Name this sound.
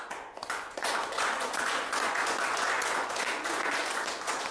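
applause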